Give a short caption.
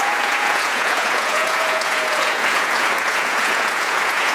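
A large theatre audience applauding steadily, with scattered cheers and calls rising over the clapping.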